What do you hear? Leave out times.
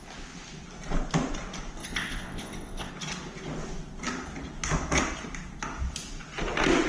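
Metal clinks, taps and scraping as a combination tool picks caked dirt and sawdust off a Makita MEA3201M chainsaw's clutch and bar-mount area, with the bar and chain removed.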